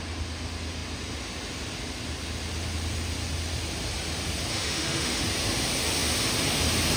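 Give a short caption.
Pair of Windhoff multi-purpose vehicles (DR98976 and DR98926) approaching on diesel power and passing directly below.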